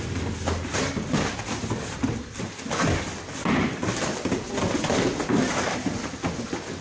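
Boxing-gloved punches and kicks landing during Muay Thai sparring: several irregular smacks, the loudest about three and a half seconds in.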